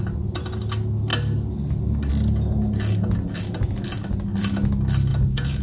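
Ratcheting GearWrench clicking over and over, about two or three clicks a second, as it turns down the nut of an LS valve spring compressor to compress a valve spring on the cylinder head. A steady low hum runs underneath.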